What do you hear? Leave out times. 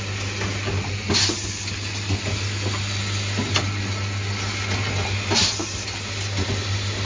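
A fully automatic plastic corner-connector screw assembly machine running in production.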